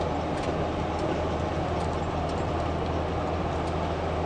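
Steady engine drone and road noise inside the cab of a moving tow truck, with a few faint scattered clicks.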